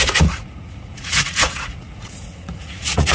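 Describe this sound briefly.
A utensil stirring and scraping in cookware, in short irregular clusters of knocks and scrapes with pauses between.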